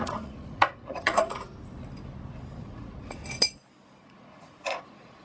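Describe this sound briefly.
Irregular sharp metal clinks and taps as an adjustable wrench and brass fittings on a pressure washer pump's unloader valve are worked loose and handled.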